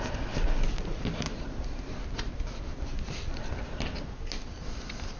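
Hands handling and pressing cardstock pieces on a cutting mat: faint paper rustling with a handful of scattered light taps and clicks.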